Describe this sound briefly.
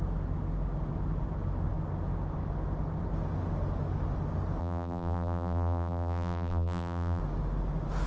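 Semi truck's diesel engine idling steadily with a constant low hum.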